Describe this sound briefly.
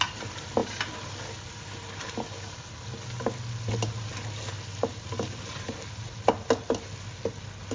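Wooden spatula stirring and scraping a thick tomato-and-spice mixture frying in oil in a non-stick pot, with irregular sharp clicks of the spatula against the pot over a steady sizzle.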